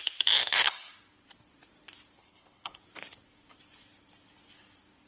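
Stiff plastic packaging crinkling for about a second as the sat-nav is lifted out of its clear plastic tray, followed by a few faint clicks and taps as the unit is handled.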